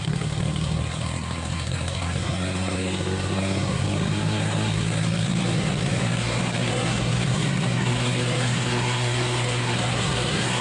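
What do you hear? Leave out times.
John Deere 5050D tractor's three-cylinder diesel engine running hard under load, towing a trolley loaded with soil up a dirt ramp. It grows louder as the tractor comes close.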